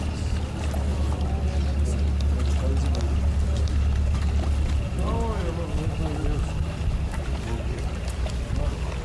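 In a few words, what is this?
engine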